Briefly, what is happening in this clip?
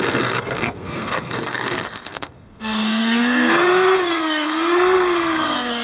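Harbor Freight 90-amp flux-core welder arc crackling in short bursts as it tack-welds a steel end cap onto square tubing.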